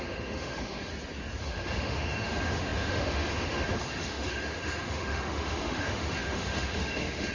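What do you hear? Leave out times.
Freight train cars rolling past close by: a steady, loud low rumble of steel wheels on rail.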